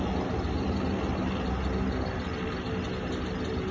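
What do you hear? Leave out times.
Twin-engine widebody jet airliner's engines at takeoff thrust as it rolls, rotates and lifts off.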